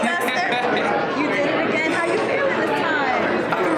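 Several voices talking over one another: close conversation and crowd chatter in a busy room.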